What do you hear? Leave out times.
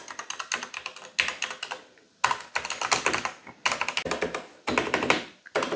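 Fast typing on a Royal Kludge RK89 mechanical keyboard with Royal Kludge's own red linear switches: a dense run of keystroke clacks.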